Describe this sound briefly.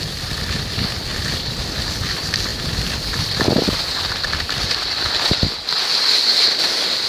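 Skis hissing and scraping over groomed snow during a steady downhill run, with wind rumbling on the camera's microphone and a few soft thumps.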